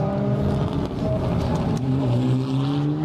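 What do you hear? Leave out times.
Mini rally car's engine driven hard through the gears.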